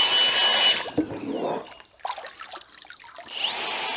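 Kress 20V brushless 3/4-inch cordless impact wrench spinning freely with a steady high whine, water spraying out of its housing, until it stops about a second in. It is then plunged into a tub of water with splashing and sloshing. Near the end the wet wrench is triggered again and runs steadily, still working after the dunk.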